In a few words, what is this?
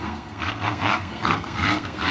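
monster truck engine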